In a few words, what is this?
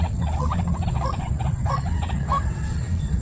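waterhen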